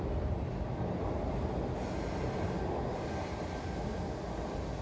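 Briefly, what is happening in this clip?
TTC Line 2 subway train, a Bombardier T1, running between stations, heard from inside the car.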